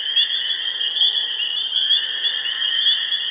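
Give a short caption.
Summer-night forest ambience: a steady, high-pitched chorus of calling animals, trilling in small repeated pulses at a low level.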